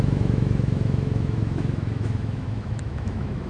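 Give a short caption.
Steady low hum of a running engine.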